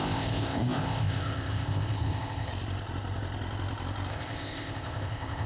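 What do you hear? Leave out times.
Motorcycle engine dropping in pitch as the bike slows.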